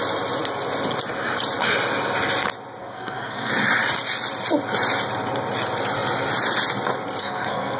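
Shredded paper strips rustling and crackling as a cat paws and rolls in the pile and a hand stirs it, in irregular swells with small clicks.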